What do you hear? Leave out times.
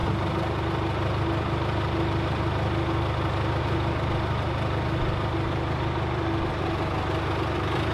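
John Deere backhoe loader's diesel engine running steadily.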